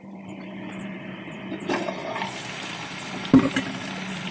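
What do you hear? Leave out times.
Chicken wings simmering in adobo sauce in an aluminium wok, a steady bubbling hiss, with scattered clinks and knocks of metal tongs against the wok as the pieces are turned.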